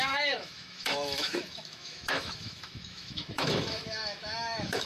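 Hammer striking a precast concrete pile, four hard blows about a second and a quarter apart. Each blow knocks concrete off the pile to break it open for cutting.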